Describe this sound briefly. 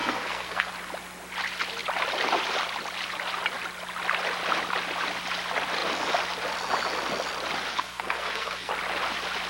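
Shallow river water splashing and sloshing around a hooked chinook salmon being played in and tailed by hand. A steady low hum sits under it.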